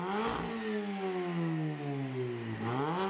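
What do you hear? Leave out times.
2003 Mini Cooper S (R53) supercharged 1.6-litre four-cylinder running through a freshly fitted Direnza cat-back exhaust, with a bassy growl.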